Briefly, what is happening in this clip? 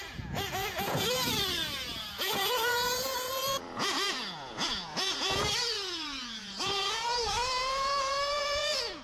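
Nitro engine of a TLR 8ight-XT RC truggy revving up and down over and over as it is driven, its high pitch rising and falling with the throttle.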